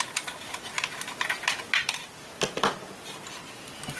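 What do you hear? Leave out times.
Fingers working at a circuit board in a metal instrument chassis to lift it out: scattered light clicks and scrapes.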